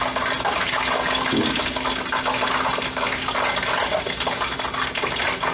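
Hot oil sizzling and crackling in a deep pot as food is lowered in to deep-fry, a dense run of fine pops over a steady low hum.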